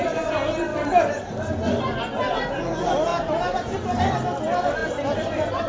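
Indistinct chatter of many people talking at once, overlapping voices with no single clear speaker.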